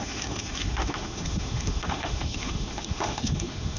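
A wet cast net being handled after a haul: water trickling and dripping off the mesh, with scattered sharp clicks, over a steady hiss and some wind on the microphone.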